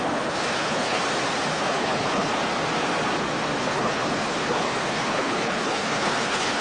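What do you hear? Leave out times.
Ultra-high-pressure water jet of an overhead hydrodemolition robot blasting concrete off a tunnel ceiling: a loud, steady rushing hiss of spray.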